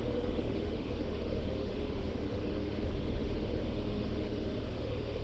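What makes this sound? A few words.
motorcycle engine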